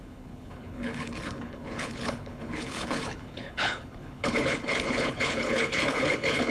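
Eggbeater hand drill being cranked to bore a screw pilot hole in wood: the gears whirr while the bit rasps into the wood, uneven at first, then steadier and louder from about four and a half seconds in.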